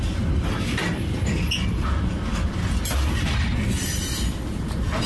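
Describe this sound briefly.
Freight train's hopper wagons passing close by: steel wheels rolling on the rails in a steady low rumble, with irregular knocks and clanks throughout.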